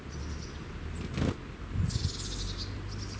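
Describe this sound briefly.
Small woodland birds feeding right beside the microphone.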